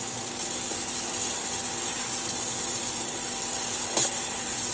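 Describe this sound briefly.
Hottop home coffee roaster running its cooling cycle: the cooling fan and tray-stirring motor run steadily with a hum and hiss as the roasted beans are swept around the cooling tray.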